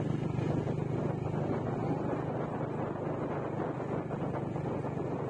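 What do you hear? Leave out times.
A vehicle engine running at a steady speed while moving, with wind rushing over the microphone.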